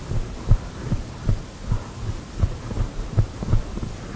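A ridden horse's hoofbeats on turf, heard from the saddle: a steady rhythm of low thuds, nearly three a second, as the horse canters.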